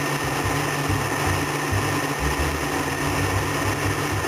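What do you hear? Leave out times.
Countertop blender motor running steadily, puréeing strawberries and other fruit into a smoothie.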